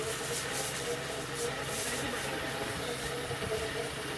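UAZ off-road vehicle engine running steadily at low revs, with a scratchy hiss that comes and goes over it in the first half.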